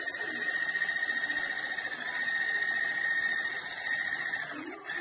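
Electric immersion hand blender with a 500-watt motor running steadily, its stainless steel blade spinning in a liquid mixture in a stainless steel bowl, with a steady high whine. The sound dips briefly near the end, then carries on.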